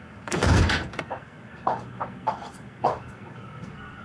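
An interior door closing with a thud about half a second in, followed by a few spaced footsteps across the floor.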